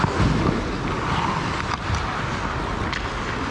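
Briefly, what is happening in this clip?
Ice hockey rink during practice: skate blades scraping the ice and a few sharp clacks, over a steady low rumble.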